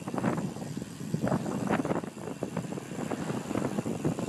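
Wind buffeting the microphone of a handheld phone on a bicycle coasting fast downhill: a loud, irregular, choppy rumble.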